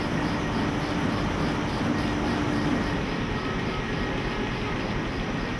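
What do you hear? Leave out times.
Steam-powered circular sawmill running and sawing a log.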